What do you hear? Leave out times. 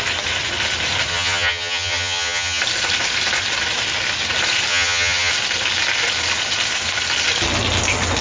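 Flour-coated chicken pieces frying in hot oil in a wide pan: a steady sizzle with small crackling pops.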